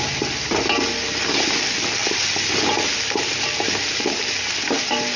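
Chopped onions, crushed ginger and garlic sizzling in hot oil in a large metal pot while being stirred with a wooden spatula, which knocks and scrapes against the pot many times.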